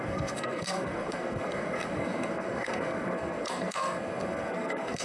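A few separate sharp clicks and taps, about six spread over the few seconds, from hands handling a straight-stitch sewing machine and setting the cloth under its presser foot, over a faint steady hum. The machine is not yet stitching.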